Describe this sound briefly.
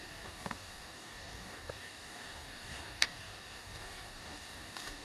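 Hiker's footsteps on a rocky trail: scattered sharp clicks and light scuffs.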